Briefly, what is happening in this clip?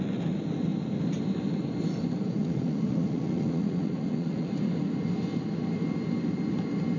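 Inside the cabin of a Boeing 767-300ER rolling down the runway: loud, steady jet engine noise with deep runway rumble, and a faint high whine above it.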